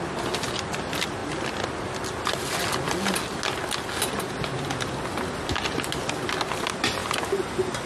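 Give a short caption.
Handling sounds of a pour-over coffee setup.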